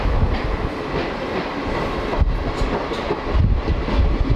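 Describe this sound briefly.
Deccan Queen passenger coach rolling out of a station, heard from its open doorway: steady wheel-on-rail running noise with repeated clicks over the rail joints.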